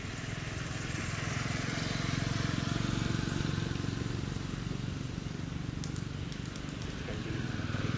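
A motor vehicle's engine running, growing louder about two and a half seconds in, easing off, then louder again near the end.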